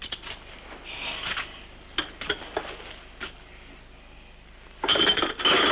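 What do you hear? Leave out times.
China plates and cutlery clinking on a carried tray.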